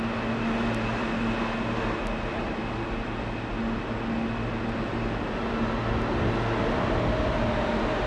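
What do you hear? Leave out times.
R160 subway train pulling into the station alongside the platform: a steady rumble of wheels on rail with a low hum and a thin high motor whine, growing gradually louder as the cars pass.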